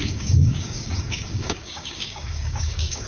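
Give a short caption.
Rain falling and splashing steadily.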